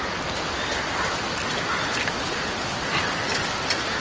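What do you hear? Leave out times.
Steady hiss with scattered faint crackles: butter sizzling on hot tandoori-roasted quail as it is brushed on.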